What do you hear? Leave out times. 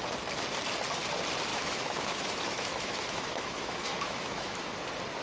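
Hailstorm: hail and rain falling on a street and parked cars, a dense steady hiss studded with many small sharp clicks of hailstones striking.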